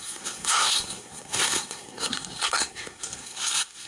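Green husks being torn off ears of fresh corn by hand: several short rips, the loudest about a second in.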